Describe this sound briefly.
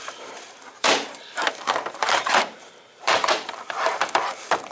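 Hard plastic action figures clacking and knocking together as they are handled, in an irregular run of sharp taps and clatters, with rustling of cloth gloves between the hits.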